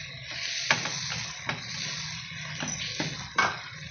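Chicken, onions and ground spices frying in hot oil in a pan, sizzling steadily while a spatula stirs them, with several sharp knocks and scrapes of the spatula against the pan.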